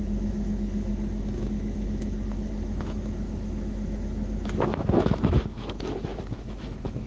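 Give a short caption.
Steady hum of an idling car's engine and ventilation fan, heard from inside the cabin.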